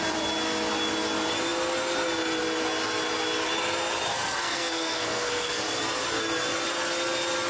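Electric pressure washer running steadily: a constant motor whine over a rushing hiss.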